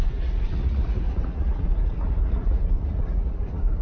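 Lexus GX460 on the move: a steady, loud low rumble of road and engine noise.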